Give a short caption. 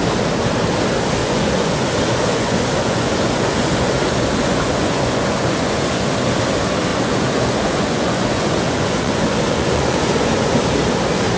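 Waterfall and cascading river water rushing steadily.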